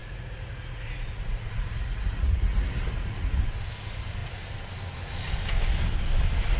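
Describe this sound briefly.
DB class 64 steam tank locomotive 64 518 approaching with a train of old passenger coaches and running past.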